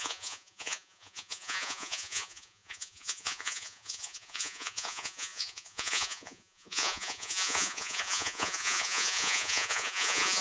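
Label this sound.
plastic packaging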